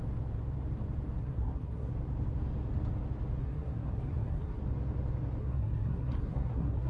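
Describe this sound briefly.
Inside the cab of a moving semi-truck: a steady, loud low drone of the diesel engine and road noise, with a few faint clicks.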